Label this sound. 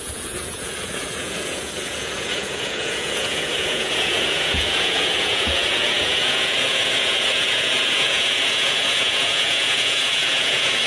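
fountain firework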